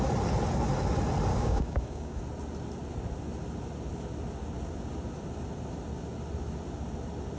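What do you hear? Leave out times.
Electric fans running. First comes a ceiling fan's faint steady whir with a couple of clicks.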